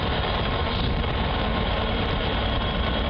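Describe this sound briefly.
Loud, steady running of a Class 66 diesel-electric freight locomotive's two-stroke V12 engine as it pulls a train of steel-coil wagons past.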